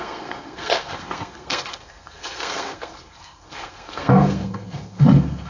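Split firewood logs being laid into a wood-burning sauna stove's firebox: a handful of wooden knocks as the logs hit each other and the firebox, the loudest about four seconds in, with some scraping in between.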